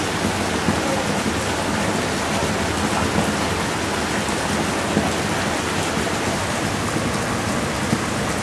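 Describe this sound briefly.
Steady rain falling on leaves and standing water, an even hiss with a few light drop ticks.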